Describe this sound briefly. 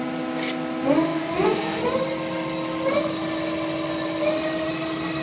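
1997 Daewoo Puma 12L CNC lathe running with a steady hum.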